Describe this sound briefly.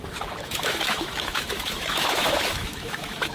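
Water sloshing and splashing as a keepnet of bream is tipped out into the river and the fish are released.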